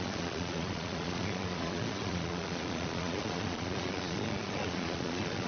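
Steady rush of wind and sea water past a moving boat, with a low engine hum underneath.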